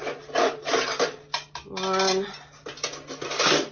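Nested galvanized metal buckets scraping and rubbing against each other as they are pulled apart, in several short rasping strokes. A short held tone sounds a little past halfway.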